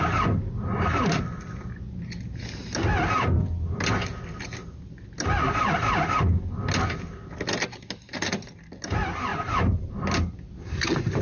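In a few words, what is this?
engine cranking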